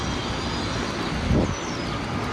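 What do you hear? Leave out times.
Steady distant city traffic noise, a low rumble.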